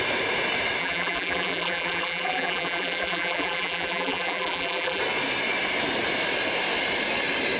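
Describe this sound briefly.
Express passenger train behind a ChS7 DC electric locomotive passing close by at speed.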